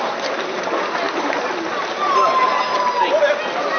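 Footsteps of a large pack of runners going by on a wet road, mixed with spectators' voices and chatter; a single drawn-out call is heard a little past halfway.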